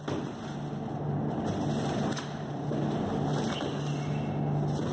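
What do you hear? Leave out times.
Steady hum and rush of cold-room evaporator fans, with a few sharp knocks and clatters as frozen fish blocks and trays are handled on metal storage racks.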